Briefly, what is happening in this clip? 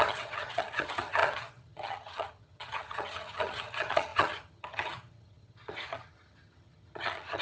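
A wire whisk beats thick pumpkin batter in a bowl until it is smooth and free of lumps.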